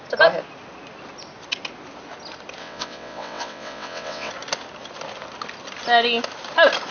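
Horses' hooves stepping, a scattered series of faint clicks as a pair of Morgan horses walks forward a few steps. A short spoken command comes about half a second in, and a "whoa" near the end calls the halt.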